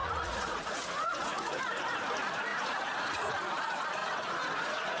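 Sitcom studio audience laughing: a dense, continuous crowd laugh with many voices at once.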